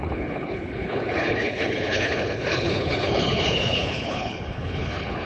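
A-10 Thunderbolt II's twin TF34 turbofan engines on a low fly-by pass: a steady jet rush with a high whine, building to its loudest about two and a half to three and a half seconds in and then easing slightly.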